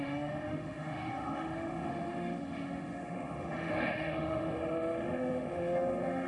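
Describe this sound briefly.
1960s open-wheel racing car engines running at speed, several engine notes overlapping, their pitch slowly rising and falling as the cars go round the circuit.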